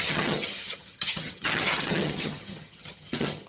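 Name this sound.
packing paper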